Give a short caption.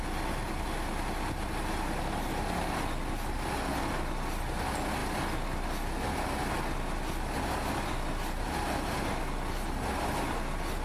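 Heavy diesel truck engine running steadily.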